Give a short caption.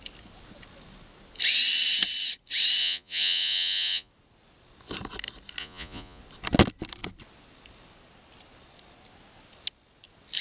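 Power drill driving long screws through a brass door hinge into wood.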